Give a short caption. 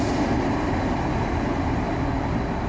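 Light-rail tram of the Aarhus Letbane passing at low speed.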